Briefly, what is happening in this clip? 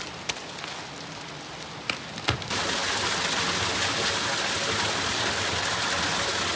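Outdoor ambience of dripping and trickling meltwater at a thawing permafrost cliff.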